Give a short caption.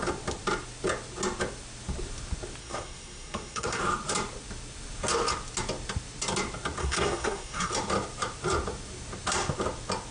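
Pliers clicking and scraping against the metal locknut of a bathroom sink pop-up drain as it is tightened in short turns: a run of irregular metallic clicks and knocks.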